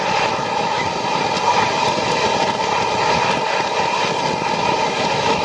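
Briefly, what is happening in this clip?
Steady mechanical running noise of a train, with a constant hum.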